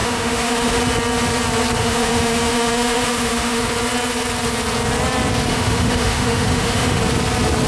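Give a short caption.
Walkera Tali H500 hexacopter's motors and propellers running in flight, a steady hum with wind rush over it, heard close from the onboard camera.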